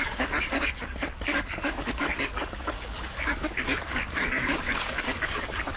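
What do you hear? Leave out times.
Ducks quacking over and over.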